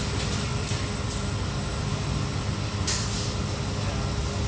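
Steady low rumble of restaurant room noise with a thin steady hum, and a couple of faint clicks about a half and two and a half seconds in.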